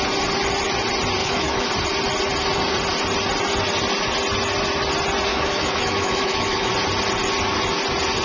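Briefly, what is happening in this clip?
Water spraying from a pistol-grip hose nozzle onto a dog's wet coat in a steel grooming tub: a loud, steady hiss with a steady hum underneath.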